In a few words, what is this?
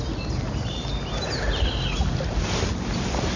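birds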